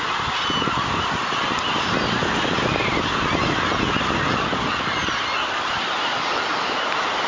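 A large flock of gulls calling over one another as they feed in a frenzy over the water, over the steady wash of surf.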